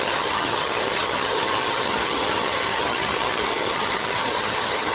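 A steady, even hiss with a faint constant hum under it, like a fan or blower running.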